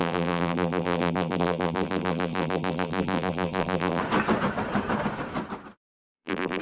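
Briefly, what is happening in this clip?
A steam-hauled goods train passing, its wagons rumbling and clacking over the rail joints.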